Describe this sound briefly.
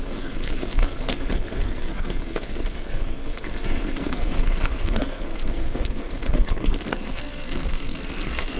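Mountain bike running fast over dirt singletrack: tyres on the packed dirt and the bike's chain and frame rattling over bumps, with wind noise on the camera microphone.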